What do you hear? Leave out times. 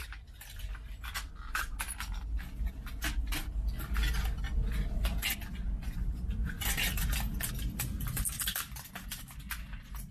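A DJI FPV drone's plastic body and arms cracking and snapping as they are broken apart by hand, in many sharp clicks with handling and scraping between and a few louder snaps. A low rumble runs underneath.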